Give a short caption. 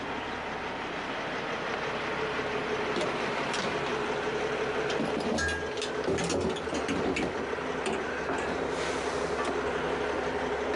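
Heavy truck diesel engine idling with a steady hum.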